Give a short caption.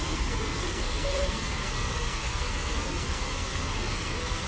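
Fountain water jets spraying and splashing steadily into a granite basin, an even rushing hiss.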